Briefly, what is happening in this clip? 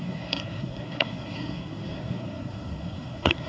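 A few sharp clicks and knocks at uneven intervals from a baitcasting reel and rod being handled.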